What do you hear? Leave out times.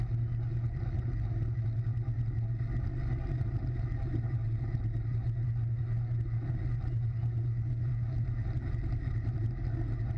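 Wind rushing over a bike-mounted camera's microphone, together with the rumble of a track bike's tyres on the wooden velodrome boards at race speed.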